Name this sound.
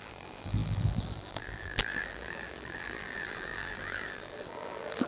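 sedge warbler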